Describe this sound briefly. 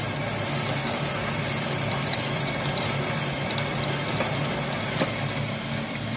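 Coal dust pellet press running steadily: a constant machine drone with several steady tones, broken by a few sharp clicks.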